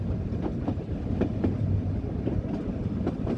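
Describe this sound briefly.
Metre-gauge Nilgiri Mountain Railway coach running along the track.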